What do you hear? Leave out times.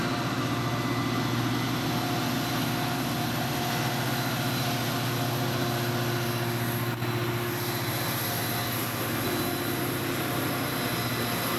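EMD F40PH-type diesel locomotive running past close by with a steady, even engine drone.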